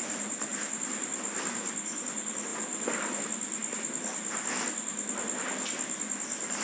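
A cricket chirring in a steady, high-pitched trill that keeps on without a break.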